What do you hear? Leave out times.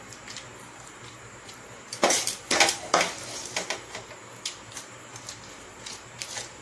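Wooden spatula scraping and tapping against a steel plate in several short bouts, spreading and pressing down a crumbly coconut-and-sugar-syrup burfi mixture.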